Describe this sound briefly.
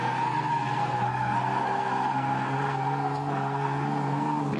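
BMW E36's engine held at a steady note through a drift, heard from inside the cabin.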